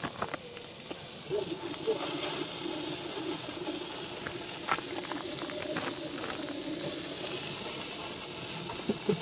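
Burger patty and sliced onions frying on a propane camp-stove griddle: a steady sizzle with scattered small pops and crackles.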